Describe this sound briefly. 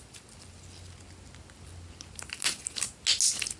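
Glossy slime being mixed and squished by hand, giving irregular wet clicks, pops and crackles.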